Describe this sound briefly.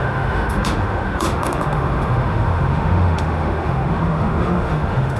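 Film soundtrack playing.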